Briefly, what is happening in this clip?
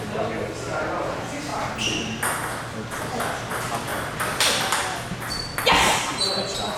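Table tennis rally: the celluloid ball clicking sharply back and forth off the paddles and the table in a quick, irregular run of hits.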